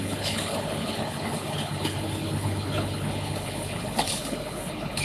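Diesel engine of a Komatsu D85ESS-2 bulldozer running steadily, with a few sharp metallic clinks scattered through.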